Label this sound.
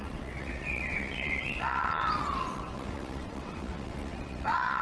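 fox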